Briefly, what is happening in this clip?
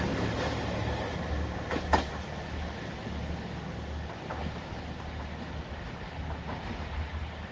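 A diesel train moving past.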